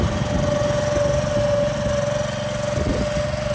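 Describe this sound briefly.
Walk-behind cultivator's small air-cooled petrol engine running steadily under load as its rotor hills soil onto potato rows.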